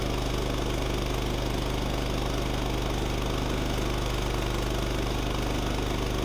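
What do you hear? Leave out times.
Woodland Mills HM126 portable bandsaw mill's gas engine running steadily under load as the saw head is pushed along a Douglas fir log, sawing a board.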